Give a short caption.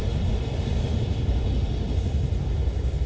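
A freight train of covered goods wagons rolling past close by: a loud, steady rumble and clatter of wheels on the rails.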